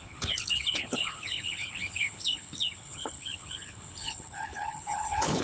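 Small birds chirping in quick bursts. Near the end comes a brief loud rush of noise, then a low drawn-out call that rises and then holds its pitch.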